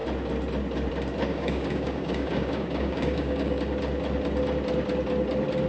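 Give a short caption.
Bernina sewing machine running steadily, stitching through a fused two-layer cork-fabric strip with a triple stitch: a fast, even run of needle ticks over a steady motor hum.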